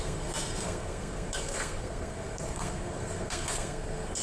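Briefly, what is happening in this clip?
A metal spoon and a wooden spatula tossing dressed cucumber salad in a stainless steel mixing bowl.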